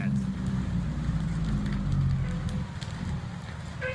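A large garage-and-house fire burning, fed by propane: a loud low rumble with faint scattered crackles, easing about three seconds in.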